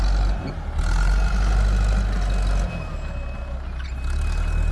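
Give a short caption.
Fiat-Allis 8D crawler bulldozer's diesel engine running steadily.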